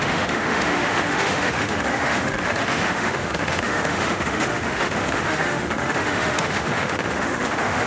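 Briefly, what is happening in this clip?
Large transport helicopter running right alongside as it comes in to land: a loud, steady rotor-and-turbine din, with its downwash buffeting the microphone.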